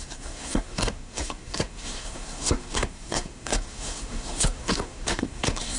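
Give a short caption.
A tarot deck being shuffled by hand: many quick, irregular clicks of cards against each other.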